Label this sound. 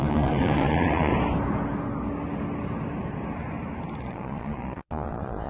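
wind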